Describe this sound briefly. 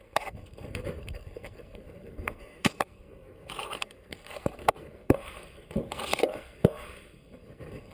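Paintball markers firing.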